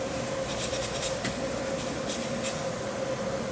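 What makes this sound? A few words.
cloth wiping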